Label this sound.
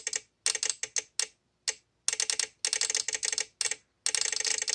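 relay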